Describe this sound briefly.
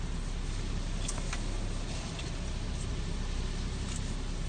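Hurricane wind blowing as a steady low rumble, with a few faint ticks.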